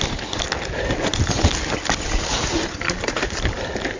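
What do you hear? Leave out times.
Mountain bike rolling down a rocky, loose-stone trail: an irregular clatter of knocks and rattles as the tyres hit stones and the bike shakes over them.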